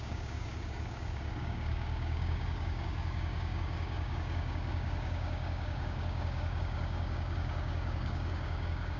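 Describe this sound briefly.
Scania LS141 tipper truck's 14-litre V8 diesel running steadily.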